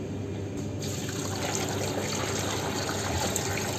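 Water poured in a steady stream into a large aluminium pot of chopped tomatoes and spices, starting about a second in.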